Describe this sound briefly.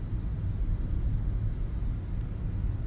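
Steady low rumble of a car driving along an open road, heard from inside the cabin.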